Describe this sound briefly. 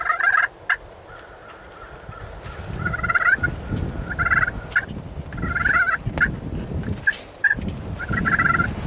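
Wild turkeys calling: short, high calls in bursts of several notes, repeated throughout.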